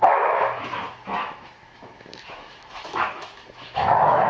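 American Staffordshire terrier barking in a few short outbursts with a tennis ball in its mouth, then a longer, louder outburst about four seconds in.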